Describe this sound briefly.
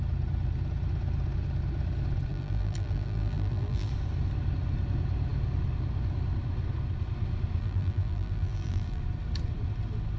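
Inside a city bus, the diesel engine of an Isuzu PJ-LV234N1 bus idles low.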